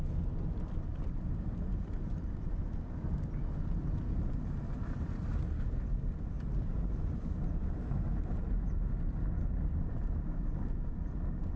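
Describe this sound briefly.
Steady low rumble of a car driving, heard from inside the cabin: engine and road noise.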